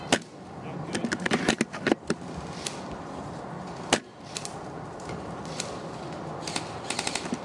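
Sharp clicks and cracks of airsoft guns firing, as single shots and short quick bursts. There is a cluster about a second in and another near the end.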